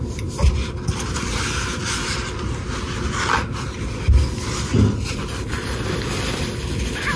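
Soft rubbing and a few dull thumps as a hand handles a newborn kitten on a fleece blanket, then near the end a faint, high kitten mew with a rising-and-falling pitch.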